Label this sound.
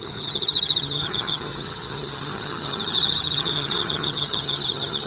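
insect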